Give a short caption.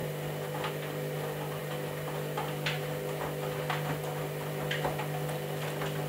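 Candy Grand'O Vita front-loading washing machine's motor turning the drum in a wash tumble.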